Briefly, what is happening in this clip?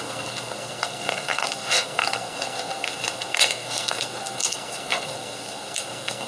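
Scissors cutting the corners off a glued cardstock panel: scattered short snips with paper rustling.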